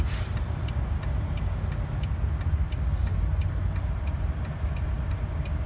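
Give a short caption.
Semi truck's diesel engine running steadily, heard from inside the cab, with a faint regular ticking.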